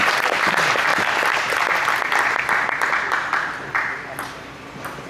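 Spectators clapping after a point in a table tennis match; the applause dies away about three and a half seconds in, leaving a few faint taps.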